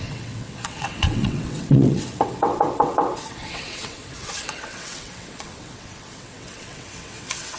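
A metal-cased keyboard being handled and moved: a heavy thump about two seconds in, then a quick run of about five ringing knocks, with lighter clicks and rubbing around them.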